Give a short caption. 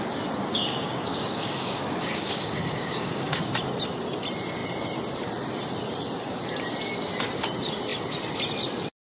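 A chorus of several small songbirds chirping and trilling, many quick high calls overlapping over a steady background hiss.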